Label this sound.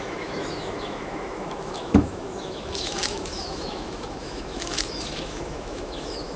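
garlic press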